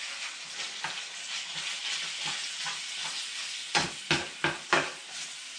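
Minced beef sizzling as it fries in a pan while it is stirred with a spatula. About four seconds in comes a quick run of four or five knocks of the spatula against the pan.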